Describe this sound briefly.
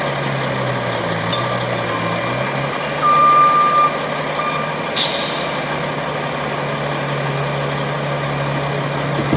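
A skid-steer loader's engine runs throughout, its pitch dropping and rising as the machine works the snow.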